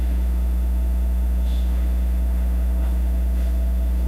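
Steady electrical mains hum, a low buzz with its overtones, running evenly with nothing else clearly above it.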